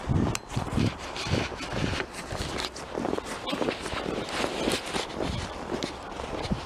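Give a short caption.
Footsteps of a person walking along a snow-covered road, coming unevenly.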